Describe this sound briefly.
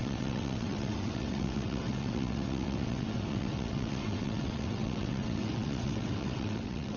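Hitachi hydraulic excavator's diesel engine running steadily at working revs as the machine tracks over slippery mud, heard from the cab.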